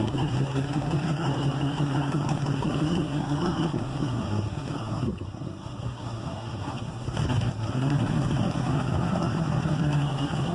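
1949 Chrysler Windsor's flathead six-cylinder engine running at low speed as the car is driven slowly. The engine note drops about five seconds in and picks up again, rising slightly, near eight seconds.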